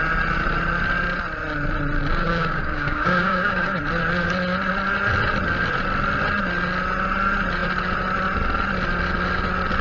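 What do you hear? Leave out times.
Honda CR125 two-stroke shifter kart engine running hard at high revs, its pitch dropping and climbing again as it brakes and shifts for corners.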